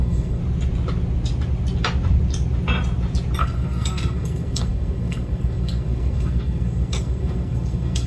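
Light, irregular clicks and clinks of chopsticks and metal spoons against bowls and plates during a meal, with the loudest knocks about one and a half and three and a half seconds in, over a steady low hum.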